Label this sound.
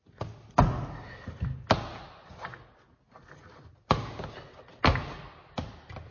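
plastic panel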